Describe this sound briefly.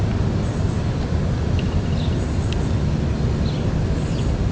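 Outdoor ambience.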